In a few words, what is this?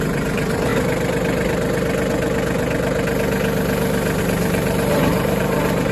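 tractor engine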